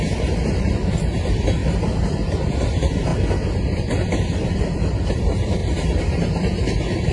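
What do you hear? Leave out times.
Covered hopper cars of a freight train rolling past at steady speed: a continuous, even rumble of steel wheels on the rails.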